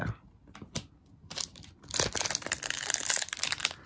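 A few light clicks of trading cards being handled, then, about halfway in, a foil trading-card pack wrapper crinkling steadily.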